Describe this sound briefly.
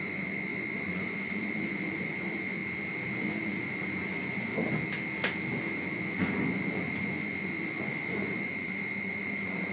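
Crane wind-speed alarm buzzer sounding continuously as one steady high tone, the warning that wind has passed 21 m/s. Beneath it runs a low machinery hum, with a few faint clicks.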